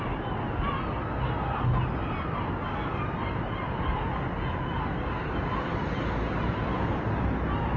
Endoume, Marseille, France - Vallon des Auffes
Seagulls at twilight - ORTF with Okatava mics
By FSS Crew: Clément Lemariey & jérome Noirot- SATIS University of Provence